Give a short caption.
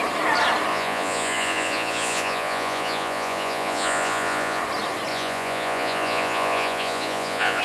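Outdoor morning bird calls: many short chirps and calls over a steady background hiss.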